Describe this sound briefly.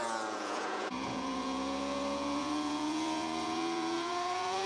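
Superbike racing motorcycle engines at high revs, pitch climbing as they accelerate through the gears and dropping on each shift and under braking. The sound changes abruptly a few times.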